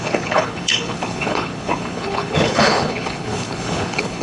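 A person biting into and chewing a grilled buffalo chicken wing, faint, with a few small crunchy clicks.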